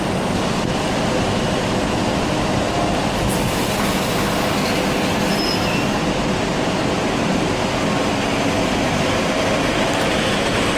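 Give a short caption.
ED4M electric multiple unit pulling out of the platform.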